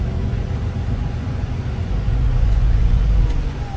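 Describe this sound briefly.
City bus under way.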